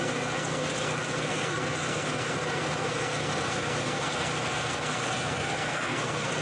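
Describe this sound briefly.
High-hood EMD GP38-2 diesel locomotive running at speed with its freight train, a steady mix of engine drone and wheel-on-rail noise.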